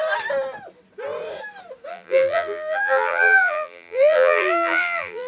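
Young children laughing and squealing with high-pitched cries, coming in several runs with short breaths between, as they play-fight.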